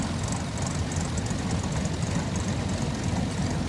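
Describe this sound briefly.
Diesel farm tractors running steadily under load as they pull ploughs through stubble, with a fast, faint ticking in the background.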